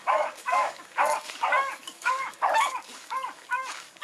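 Beagle baying on a rabbit's track: a steady run of short, pitched barks, about three a second, the hound giving tongue as it follows the scent.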